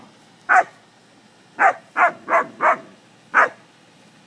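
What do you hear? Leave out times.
A dog barking at cattle, sharp barks in quick bunches of two to four, repeated over and over.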